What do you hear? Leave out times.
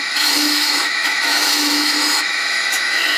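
Wood-lathe gouge cutting the thin stem of a spinning wooden goblet and peeling off shavings. The cut runs on, broken by many brief gaps as the tool comes off the wood.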